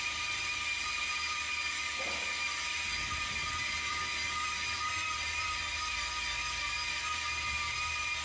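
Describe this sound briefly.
A tool or machine running continuously with a steady, high-pitched whine over a low rumble.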